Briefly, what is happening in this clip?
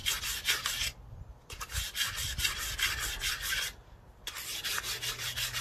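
Hand scrubbing of BMW R1200RT starter motor parts as they are cleaned of grime.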